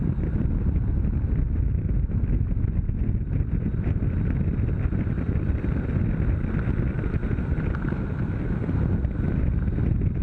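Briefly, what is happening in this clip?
Wind buffeting the microphone on a Honda CB500 at speed, with the bike's parallel-twin engine running underneath.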